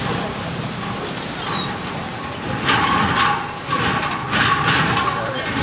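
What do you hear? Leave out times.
Truck engine running as the truck drives through floodwater on a street, its tyres hissing and splashing through the water.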